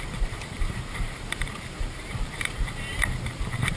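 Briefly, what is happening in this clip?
A horse walking under saddle: faint ticks and creaks of its tack over a low rumble on the helmet-camera microphone.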